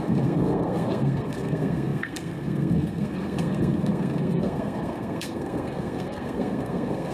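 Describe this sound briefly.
Thunderstorm: thunder rumbling almost without pause over steady rain, with a few sharp ticks now and then.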